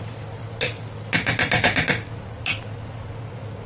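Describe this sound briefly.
A metal spoon scraping and clinking against a stainless steel cooking pot and a steel plate: thick upma, stuck to the pot's base, is scraped loose and spooned out.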